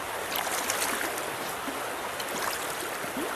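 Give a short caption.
Shallow river riffle running steadily over rocks.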